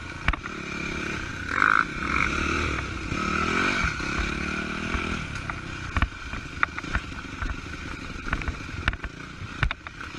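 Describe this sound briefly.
Dirt bike engine heard from on board, revving up and falling back again and again as it is ridden along a rough trail, with occasional knocks and rattles.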